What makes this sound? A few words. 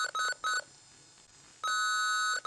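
computer beep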